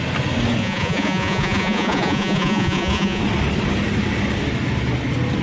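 A passing motor vehicle: a steady rushing noise that swells to a peak about two seconds in, then fades.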